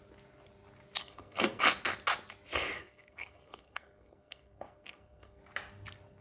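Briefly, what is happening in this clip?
Close-up eating sounds from biting and chewing mutton nalli (shank bone) in curry: scattered wet clicks and crunches.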